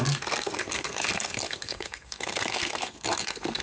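Foil wrapper of a trading-card pack crinkling and crackling as hands peel it open, a dense run of crackles with brief lulls about two and three seconds in.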